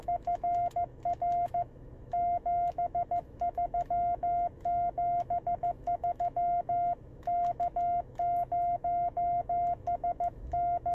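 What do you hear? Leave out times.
Morse code on a 10 GHz amateur radio link: a single steady tone keyed on and off in short and long elements.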